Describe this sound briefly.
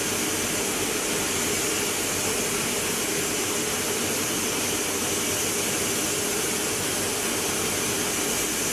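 Heidelberg Speedmaster SM 102 two-unit sheetfed offset printing press running: a loud, steady mechanical hum and hiss that does not change.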